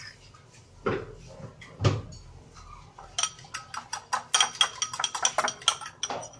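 A metal fork beating eggs in a bowl: two dull knocks, then from about halfway a quick run of sharp clinks against the bowl's side, several a second.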